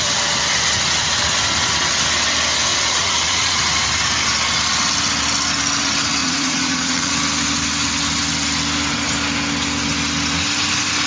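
Diesel engine of an Inari rice combine harvester running steadily as the tracked machine drives across a muddy paddy. A steady whine joins about halfway through, and the deep hum drops away shortly before the end.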